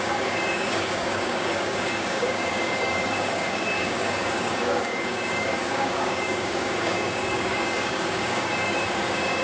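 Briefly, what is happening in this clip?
Steady running noise of candy-making line machinery, its motors and fans giving an even hiss with a few constant high-pitched whines that do not change.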